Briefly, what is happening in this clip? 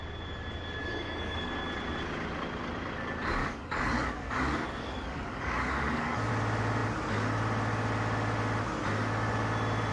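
DAF XF 95.430 tractor unit's six-cylinder diesel idling.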